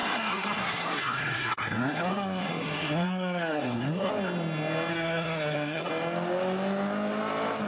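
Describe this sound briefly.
A Lada saloon rally car's four-cylinder engine revving hard on a stage.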